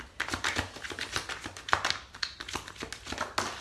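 A deck of oracle cards being shuffled by hand: a quick, irregular run of card flicks and taps.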